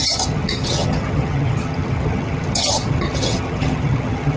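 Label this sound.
ladle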